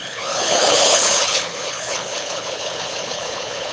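Battery-powered RC car driving off across asphalt: motor whine and tyre noise swell about half a second in, peak soon after, then run on steadily.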